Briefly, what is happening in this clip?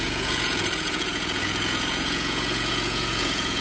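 Stump grinder with an air-cooled engine running steadily while its spinning cutter wheel grinds into a tree stump and throws wood chips. The low engine note shifts a few times as the wheel bites into the wood.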